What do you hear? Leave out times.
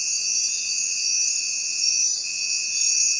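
Steady chorus of night insects such as crickets: a continuous high shrill with a steady trilling tone a little lower, broken by a few faint clicks.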